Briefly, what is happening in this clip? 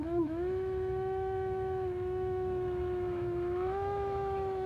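A person making toy-engine noises with the voice.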